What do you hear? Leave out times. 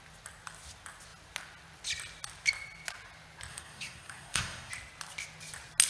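A long table tennis rally.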